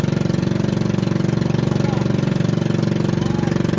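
Engine of a motorized outrigger boat running steadily under way, with a fast, even beat.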